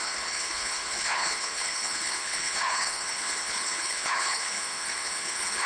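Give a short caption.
Sound-fitted Dapol model of the 0-4-0 saddle tank locomotive Invincible playing a steady steam hiss.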